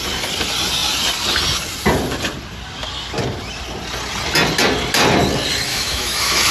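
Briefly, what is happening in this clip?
Electric 1/10-scale two-wheel-drive short course RC trucks running on a dirt track, a faint motor whine and tyre noise.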